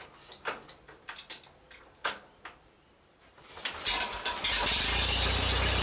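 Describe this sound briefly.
A Farmall tractor's four-cylinder engine is hand-cranked from cold: a few short clanks and turns of the crank.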